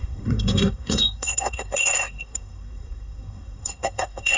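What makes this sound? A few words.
spoon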